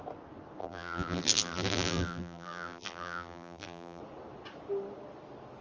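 Birds at a feeder: a burst of loud knocks and rustling close to the microphone about a second in, overlapped by four harsh calls in quick succession, then a few short high chip notes from small birds.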